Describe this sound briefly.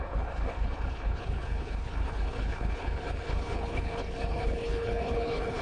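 Class 749 diesel-electric locomotive approaching with its diesel engine throbbing steadily, growing louder as it nears.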